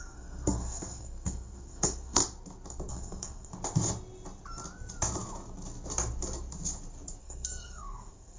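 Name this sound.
kitten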